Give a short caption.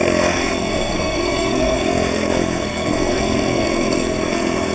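Honda Dax moped's small single-cylinder four-stroke engine running under way, its note rising and falling with the throttle and dipping briefly several times as the rider shifts or eases off.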